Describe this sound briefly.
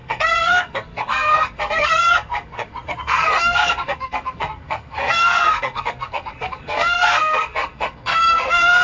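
Chickens clucking.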